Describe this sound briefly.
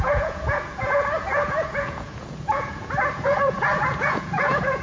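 Zagar scent hounds giving tongue on a trail.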